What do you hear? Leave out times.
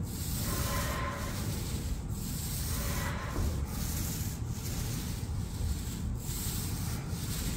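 Paint roller on an extension pole rolling paint across a ceiling.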